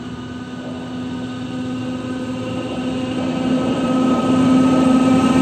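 A freight train approaching, its locomotive's steady multi-toned hum growing steadily louder.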